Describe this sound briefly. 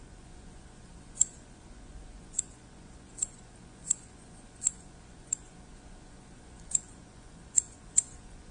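Small fly-tying scissors snipping spun deer hair on a fly in the vise.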